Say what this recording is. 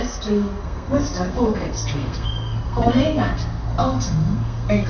Soundscapes > Urban
A recording of a train station.
ambience, Announcement, filed, outdoors, PA, recording, tannoy, train